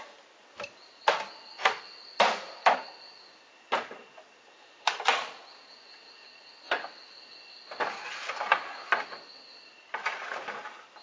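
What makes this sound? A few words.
bamboo knocking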